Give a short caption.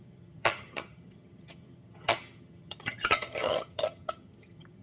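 Metal spoon clinking and scraping against a tin can and the stoneware slow-cooker crock while beans are scooped out, in scattered irregular knocks.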